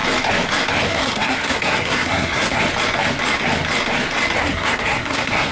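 Tupperware Extra Chef hand-cranked mixer being turned steadily, a continuous rapid rasping and clicking of its mechanism as the whisks beat melted chocolate and butter.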